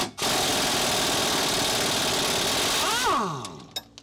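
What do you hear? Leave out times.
DeWalt impact wrench hammering on a rusted 19 mm lower strut bolt to break it loose: first a quick string of about a dozen short trigger pulses.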